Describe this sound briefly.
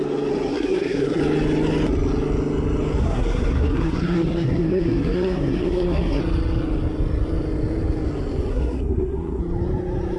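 Electric motor and gearbox of an RC crawler truck whining as it climbs and drives over dirt. The pitch rises and falls with the throttle, over a low rumble.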